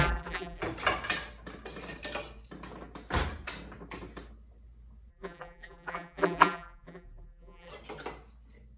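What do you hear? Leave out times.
Wooden Glimåkra Standard floor loom being worked for overshot weaving.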